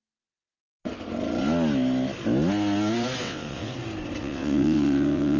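Enduro dirt bike engine revving up and down again and again as the throttle is opened and closed, cutting in suddenly about a second in.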